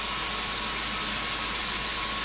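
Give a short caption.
ProtoTRAK CNC bed mill running under program.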